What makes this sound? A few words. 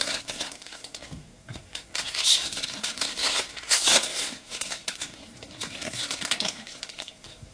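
card pack wrapper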